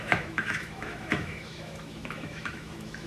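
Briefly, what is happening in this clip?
Eating sounds: a metal spoon clinking and scraping in a ceramic bowl of yogurt and granola, with soft mouth sounds.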